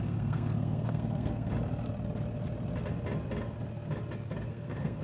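Toyota 4Runner's 4.0-litre V6 running at low speed as the SUV crawls over rough dirt under crawl control, with frequent short clicks and knocks as the system pulses the brakes through the ABS.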